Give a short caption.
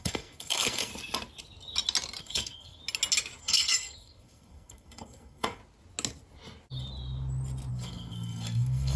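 Metal clicks and clinks of hand spanners working the old, rusted track rod end off an MG TF rear long trailing arm.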